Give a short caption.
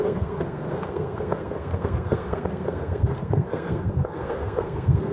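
Footsteps of a hiker walking steadily along a grass and dirt path, a rough continuous shuffle with small knocks and clicks throughout.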